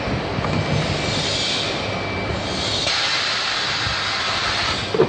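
Blow moulding machine running, with compressed air hissing in strong bursts, the longest starting suddenly about two and a half seconds in and cutting off about two seconds later. A single sharp knock follows near the end.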